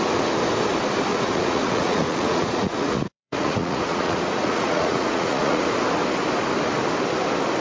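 Steady rushing noise of wind and water heard from the deck of a moving cruise ship, even and unbroken except for a split-second dropout about three and a half seconds in.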